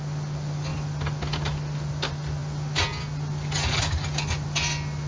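Thin sheet-steel cut-out and scrap pieces scraping and clinking as they are handled, with several short, sharp metal knocks, over a steady low hum.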